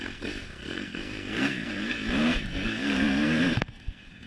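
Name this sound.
dirt bike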